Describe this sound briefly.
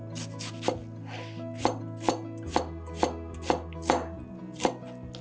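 Chef's knife chopping a red onion on a cutting board.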